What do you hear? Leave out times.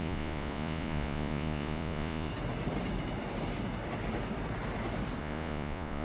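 A train running steadily, heard as a continuous low rumble with a rushing hiss.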